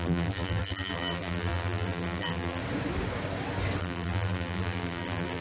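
Small hand tools clinking on the metal of an open engine block and its crankshaft during a rebuild: a quick cluster of light clinks about half a second in and a couple more later, over a steady low hum.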